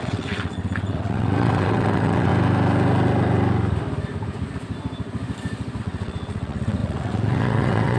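Small motorcycle engine running at low speed, easing off to an uneven idle from about three and a half seconds in and picking up again near the end.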